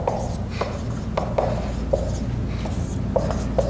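Dry-erase marker writing on a whiteboard: a scatter of short squeaks and taps as the strokes are drawn, over a low steady room hum.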